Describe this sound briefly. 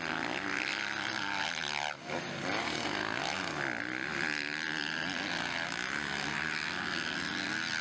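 Motocross bike engines revving up and down again and again as riders race over jumps and ruts.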